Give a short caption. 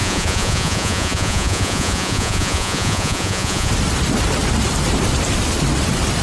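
Heavy rain falling steadily as an even hiss.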